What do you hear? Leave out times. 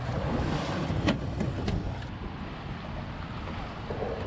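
Wind on the microphone and water rushing along the hull of a moving boat.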